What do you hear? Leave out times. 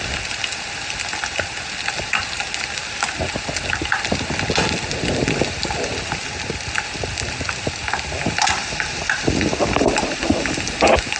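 An egg frying in oil in a frying pan on its flipped side: a soft steady sizzle broken by scattered sharp crackles and pops.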